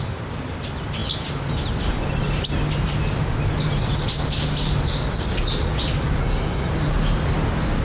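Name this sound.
birds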